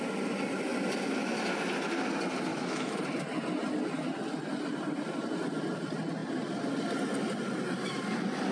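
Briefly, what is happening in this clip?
Heavy diesel dump trucks hauling loads of coal pass one after another, their engines running steadily under load.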